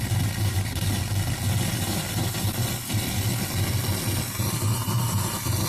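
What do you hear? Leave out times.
Karaca Coffee Art 1101 espresso machine's steam wand running with a loud, steady hiss and a low hum underneath. On being switched to steam, the wand first lets out water for a short while as it heats up.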